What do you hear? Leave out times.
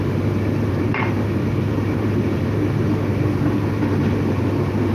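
Steady low mechanical hum of a running kitchen appliance.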